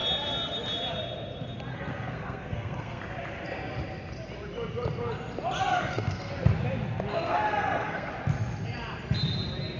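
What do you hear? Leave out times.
Indoor volleyball rally: the ball struck and thumping on the court amid players' shouts and calls, with several short high squeaks, all echoing in a large gym.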